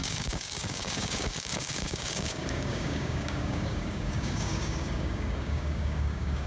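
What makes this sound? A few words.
MIG welder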